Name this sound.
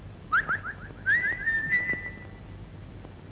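whistling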